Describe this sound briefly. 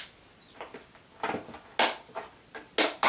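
Irregular clicks, knocks and light clatter of hands and tools working on a plastic ceiling light fitting and its cable, coming in clusters with short quiet gaps between.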